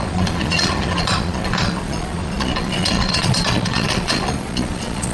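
Irregular metal clicks and clinks as bolts, nuts and small fittings are handled and fitted onto the aluminium frame of a Granberg Alaskan chainsaw mill. The clicks come thickest about three to four seconds in.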